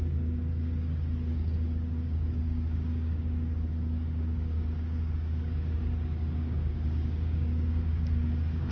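JCB crawler excavator's diesel engine running steadily with a low drone while the machine digs and swings its load. About eight and a half seconds in come a few sharp knocks as soil and stones drop from the bucket into a dump truck's bed.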